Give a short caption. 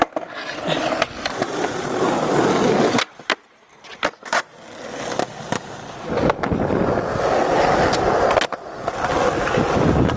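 Skateboard wheels rolling over concrete, with sharp clacks of the board popping and landing; the sound breaks off briefly a few times between takes.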